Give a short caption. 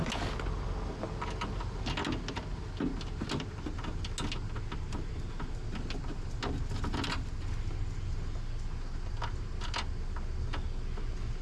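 Scattered metallic clicks and knocks from hands and tools working inside a stripped car door, fitting the power window motor and regulator.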